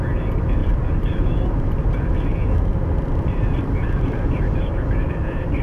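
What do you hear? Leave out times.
Car pulling away from a stop and accelerating, heard from inside the cabin.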